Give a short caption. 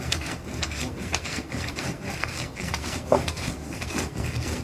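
Stone roller worked back and forth on a flat grinding stone, crushing dried red chillies moistened with a little water: a steady run of gritty scraping and crunching with a sharper knock now and then.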